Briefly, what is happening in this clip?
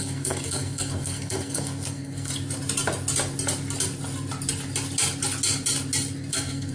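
Wire whisk beaten fast against the sides and bottom of a stainless steel pot, a quick run of metal clicks and scrapes, whisking milk into cooked flour and fat to keep it from going lumpy.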